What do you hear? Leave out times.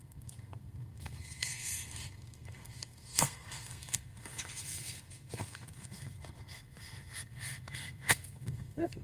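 Plastic packaging of a sticker pad being cut and pulled open with scissors: faint crinkling and tearing rustles with a few sharp snips.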